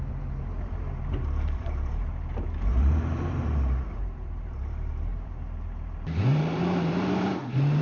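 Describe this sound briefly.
CASE 1150E crawler dozer's diesel engine pushing out pine stumps.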